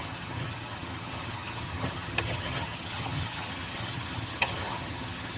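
Food sizzling gently in a frying pan as boiled macaroni is tipped in and stirred with a wooden spatula, over a steady low hum. A sharp tap of the spatula on the pan sounds about four seconds in.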